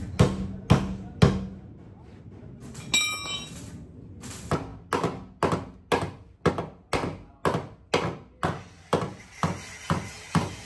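Hammer blows on sheet metal, panel beating out accident damage at a steady two or so blows a second. The blows pause for about a second and a half, then one strike rings out metallically before the steady hammering resumes.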